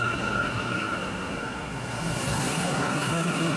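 New York City subway train moving along the platform, with a steady high-pitched whine and a pulsing rumble of the cars. About halfway through come two short bursts of high hiss.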